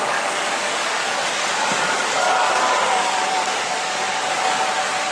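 Steady hiss of a covered football pitch, with players' voices calling out faintly in the distance.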